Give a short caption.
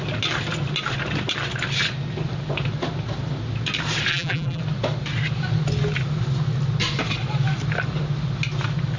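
Metal spatula and wire strainer scraping and clinking against a large wok as fried chicken pieces are tossed in sticky sauce.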